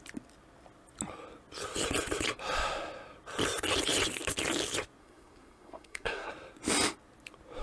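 A man breathing out hard through his open mouth close to the microphone, in two long breaths, with a few small wet clicks and crunches around them.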